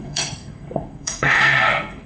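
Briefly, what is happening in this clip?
Metal spoon and chopsticks clinking again and again against ceramic bowls and a glass, each clink ringing briefly, with broth being slurped from a lifted bowl.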